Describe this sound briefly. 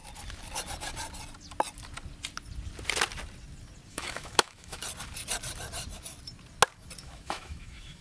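Cleaver cutting through a stingray's fin on a wooden chopping block: the blade scrapes and slices through the flesh, with several sharp knocks of the blade on the wood at irregular intervals.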